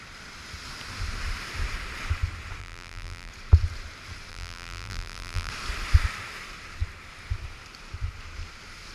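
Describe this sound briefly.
Whitewater rapids rushing around a kayak, heard through a helmet-mounted GoPro, with paddle strokes and water striking the camera housing as frequent low thumps.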